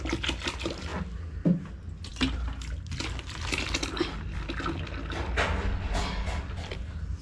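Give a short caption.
Wooden stick stirring a frothy liquid-detergent mix in a plastic basin: continuous sloshing and swishing, with many short knocks and scrapes of the stick against the basin.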